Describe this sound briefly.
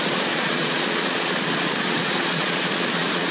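Mountain-stream waterfall rushing steadily over rocks.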